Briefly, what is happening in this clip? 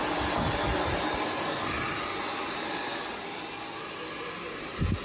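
Handheld hair dryer blowing steadily while blow-drying hair.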